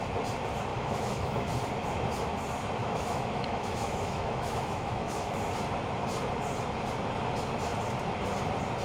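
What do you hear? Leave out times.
A Kawasaki Heavy Industries C151 metro car with GTO-VVVF traction, running along the track as heard from inside the carriage: a continuous rumble of running noise.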